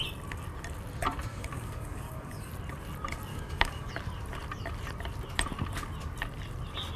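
Wooden chopsticks and a metal spoon stirring a moist mash of potato, sausage, carrot and egg in a glass bowl: soft squelching with a few sharp clicks of utensils against the glass.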